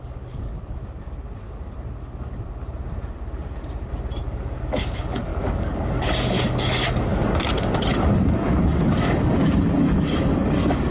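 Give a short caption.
British Rail Class 14 diesel-hydraulic locomotive, with its Paxman Ventura diesel engine running, approaches and passes hauling coaches.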